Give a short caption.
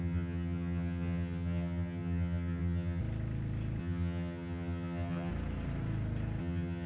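Small skid steer's engine starting and running steadily.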